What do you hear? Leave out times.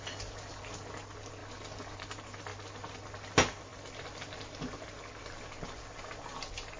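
A pot of egusi soup bubbling on the stove as pieces of meat are tipped in and stirred with a wooden spoon, over a steady low hum.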